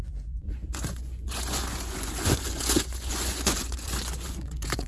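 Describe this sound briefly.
Clear plastic garment wrapping crinkling and rustling as stock is pulled from cardboard boxes. It comes in two stretches.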